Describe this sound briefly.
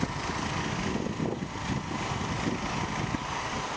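Urban outdoor ambience: steady road-traffic noise with wind rumbling on the microphone.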